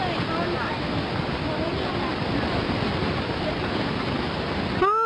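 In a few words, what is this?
child voice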